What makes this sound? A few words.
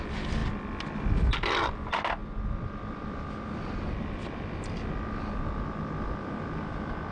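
measuring board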